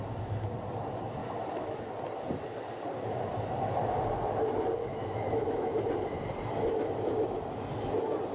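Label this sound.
train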